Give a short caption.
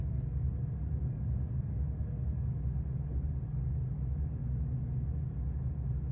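Train running with a steady low rumble.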